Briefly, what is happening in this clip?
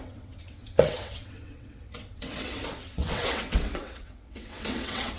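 Cardboard and plastic packaging being handled: irregular rustling and scraping, broken by a few sharp knocks and taps.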